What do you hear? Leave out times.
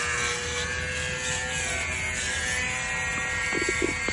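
Electric motor and propeller of a small foam RC plane buzzing at high throttle on take-off. The whine eases slightly lower and fades as the plane climbs away.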